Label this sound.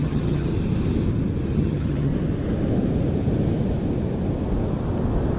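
ocean surf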